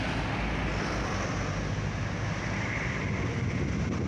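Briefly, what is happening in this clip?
Diesel trucks and cars passing close by one after another, their engines loud and steady.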